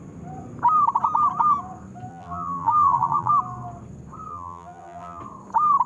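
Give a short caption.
Zebra dove cooing in repeated phrases.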